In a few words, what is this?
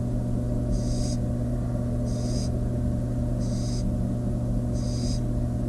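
barn owl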